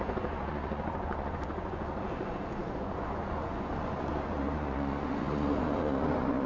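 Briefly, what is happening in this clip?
Helicopter passing overhead: a steady, rapid rotor beat over a low drone.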